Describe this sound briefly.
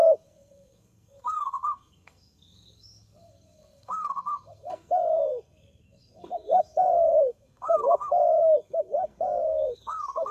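A bird calling over and over in short, separate notes, each dipping slightly in pitch, in irregular groups with pauses between them.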